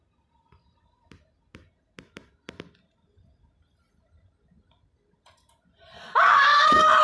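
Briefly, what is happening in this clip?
A few faint clicks and taps.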